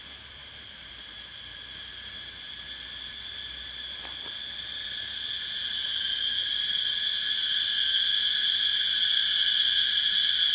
華龍巷, 五城村Nantou County - Cicada sounds
In the woods, Cicada sounds
Zoom H2n MS+XY